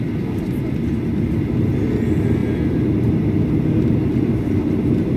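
Cabin noise of a Boeing 737-800 taxiing: a steady low rumble from its CFM56 engines at low thrust and the moving airframe, heard from inside the cabin, growing slightly louder.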